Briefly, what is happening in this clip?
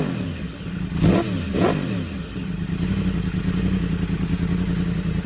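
Yamaha R1's crossplane inline-four, breathing through an Akrapovic exhaust, idling steadily.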